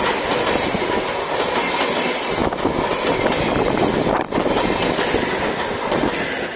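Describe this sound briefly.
Lastochka (Siemens Desiro RUS) electric train sounding its horn.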